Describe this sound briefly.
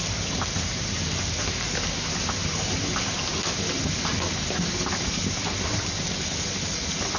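A pan of hot fat with melting dark chocolate sizzling steadily over campfire embers.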